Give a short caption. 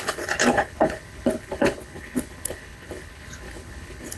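Wiring plugs and cables at an eBike's motor controller being handled by hand: scattered small plastic clicks, taps and rustles of wire, coming in short irregular clusters.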